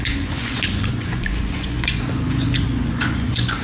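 A toddler chewing close to the microphone: scattered small wet clicks and munching sounds. Near the end comes a short rising "hm".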